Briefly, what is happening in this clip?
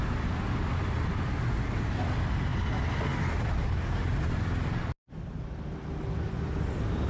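Steady street traffic noise from vehicles running along a busy city road.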